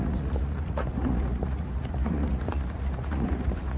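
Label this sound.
footsteps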